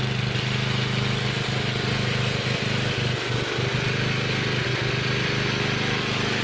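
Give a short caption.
Riding lawn mower's engine running steadily as the mower drives across the lawn.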